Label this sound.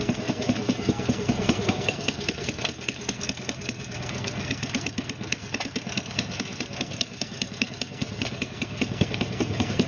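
stationary engine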